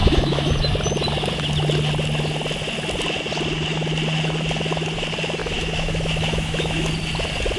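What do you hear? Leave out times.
Steady retrieve of a Googan Squad Revolver topwater plopper bait on a baitcasting reel.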